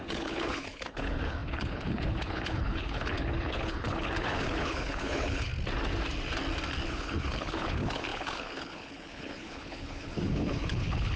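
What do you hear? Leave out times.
Mountain bike riding down a dirt trail, heard from a camera mounted on the rider or bike: tyres rolling over dirt with the frame and chain rattling over bumps, and wind on the microphone.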